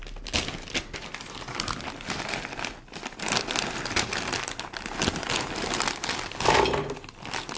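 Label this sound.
plastic bag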